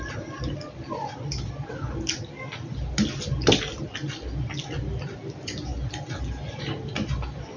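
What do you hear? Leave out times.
Soft wet squishing and scattered small clicks of a hand kneading rice into fish curry gravy on a steel plate, with some chewing.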